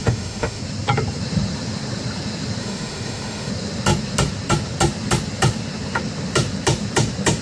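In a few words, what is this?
hammer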